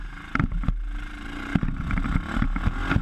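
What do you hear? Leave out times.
PGO off-road buggy's engine running under way over a rough dirt track, its revs rising and falling, with frequent knocks and rattles as the chassis jolts over bumps.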